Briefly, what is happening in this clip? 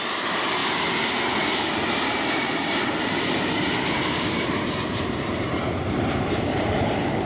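RAF C-17 Globemaster III's four Pratt & Whitney F117 turbofan engines during a low flyby: a loud steady jet roar.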